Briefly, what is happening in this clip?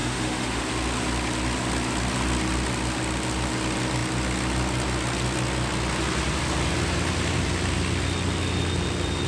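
Avro Lancaster bomber's four Rolls-Royce Merlin V12 piston engines running at low power with propellers turning as it taxis past.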